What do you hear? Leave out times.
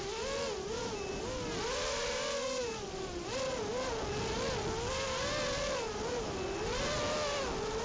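FPV racing quadcopter's brushless motors and propellers whining, the pitch rising and falling continually with the throttle, over a hiss of propeller and air noise, as heard from the drone's own onboard camera.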